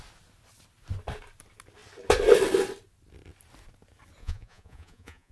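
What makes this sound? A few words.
breath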